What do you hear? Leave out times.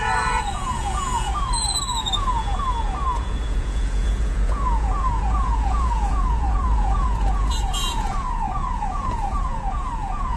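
Ambulance siren on a rapid yelp.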